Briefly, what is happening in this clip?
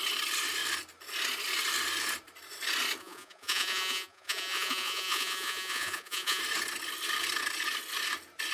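Gouge cutting a spinning cherry blank on a wood lathe.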